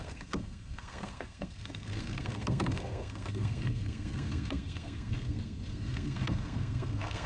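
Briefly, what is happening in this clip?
Low wind rumble on the microphone with scattered clicks and knocks from the kayak and fishing tackle.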